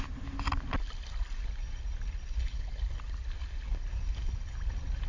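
Paddling an inflatable kayak on open water: the paddle blades dip and splash, with a couple of sharp knocks and splashes about half a second in and fainter water trickle after, over a low steady rumble.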